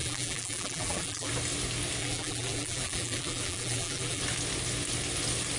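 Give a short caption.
Smoked bacon strips frying in their own fat in a nonstick pan over medium heat: a steady sizzling hiss with frequent sharp crackles and pops. A few louder knocks come as metal tongs turn the strips.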